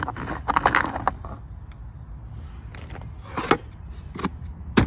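Paint tubes clattering as hands rummage through the tray of a plywood cantilever box, followed by several sharp wooden knocks as the box's lid is folded shut, the loudest near the end.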